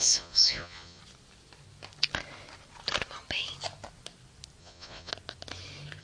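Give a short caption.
Slime squishing and crackling close against a phone's microphone, with many small irregular clicks and pops.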